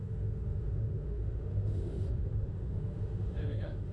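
Engine and road rumble of a songthaew pickup truck, heard from its open rear passenger bed as it drives along, with a brief hiss and a short low tone about halfway through.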